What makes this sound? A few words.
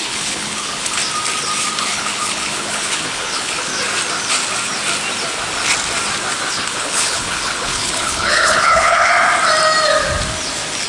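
rooster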